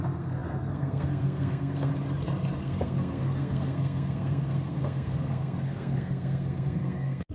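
Motorboat engine droning steadily across the water, at a constant pitch. The sound cuts out for a moment near the end.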